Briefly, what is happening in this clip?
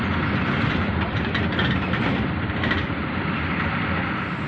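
Inside the cabin of a moving intercity bus: steady engine hum and road noise.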